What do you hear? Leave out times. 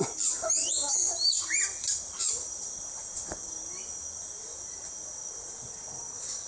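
Insects droning steadily at a high pitch, with birds chirping and calling on and off.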